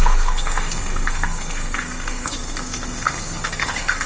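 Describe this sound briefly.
Meatballs frying in hot oil, a steady fine crackling sizzle. Now and then a metal slotted spoon clinks and knocks against the pot and plate as the meatballs are scooped out.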